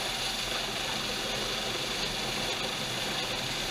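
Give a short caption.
Coast Guard MH-65 Dolphin helicopter hovering low overhead, a steady turbine whine and rotor noise mixed with rotor-wash wind on the microphone.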